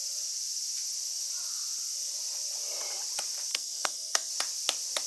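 Steady high-pitched drone of insects. About halfway through a run of sharp clicks begins, about three a second.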